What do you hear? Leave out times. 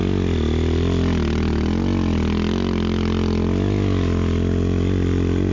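Chinese 250 cc enduro motorcycle engine running under varying throttle while being ridden, its pitch rising and falling.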